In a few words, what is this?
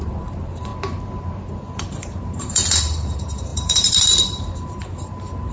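coin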